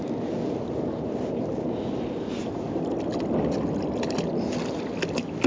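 Wind buffeting the microphone as a steady low rumble, with light clicks and rustles in the second half as a magnet-fishing rope is hauled in hand over hand, and one sharp knock near the end.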